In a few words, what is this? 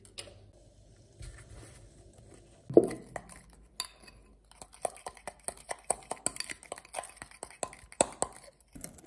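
spoon stirring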